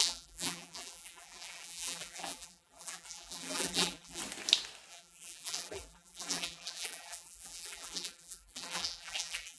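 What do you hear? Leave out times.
Hands squeezing and kneading crunchy fluffy slime mixed with cut pieces of plastic piping bag, giving dense, irregular crinkly crackles and pops.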